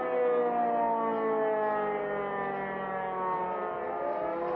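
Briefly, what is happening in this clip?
Civil defence sirens sounding a test.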